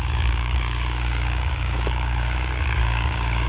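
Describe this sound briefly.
New Holland 3630 tractor's diesel engine pulling a 17-tine cultivator through fairly hard soil, a steady low drone that grows slowly louder as the tractor approaches.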